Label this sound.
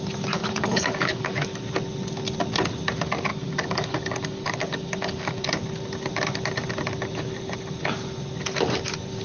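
drill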